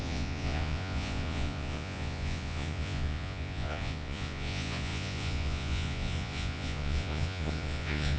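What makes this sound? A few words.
tractor engine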